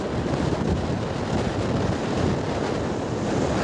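Wind buffeting the microphone as it moves along the road, a steady uneven low rumble.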